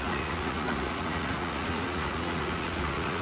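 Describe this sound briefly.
Steady hum and noise of forge-shop machinery.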